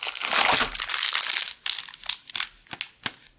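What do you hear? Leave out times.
Foil Pokémon booster packs and a clear plastic card wrapper crinkling as they are handled, in irregular bursts of crackle with short pauses between.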